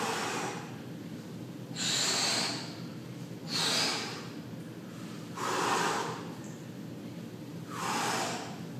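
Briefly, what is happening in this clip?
A man breathing hard with exertion while lifting dumbbells.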